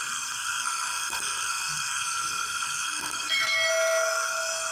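Steady hiss with a few light clicks while oil is poured from a steel oil can into an aluminium pot; about three and a half seconds in, metal strikes the pot with a clang that rings for about a second and a half.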